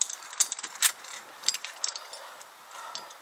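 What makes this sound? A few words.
carabiner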